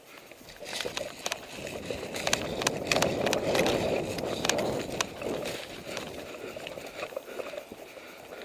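Close-up footsteps of someone running over a forest floor, with clothing and gear rustling and knocking. A scatter of sharp, irregular clicks and snaps comes between about one and five seconds in, the loudest part, then it settles to softer steps.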